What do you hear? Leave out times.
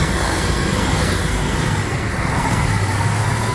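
2019 Cummins ISX12N 11.9-litre CNG engine idling steadily. A whining tone over the engine wavers up and down in pitch.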